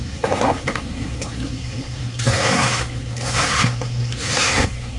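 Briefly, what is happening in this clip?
Hand trowel smoothing a freshly laid wet cement surface: repeated wet scraping strokes, coming in runs of several strokes with short pauses between.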